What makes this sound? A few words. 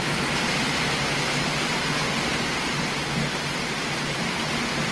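rain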